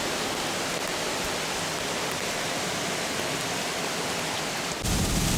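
Steady hiss of rain falling over floodwater, with a few faint ticks. About four and a half seconds in it gives way abruptly to a much louder, lower rumbling noise.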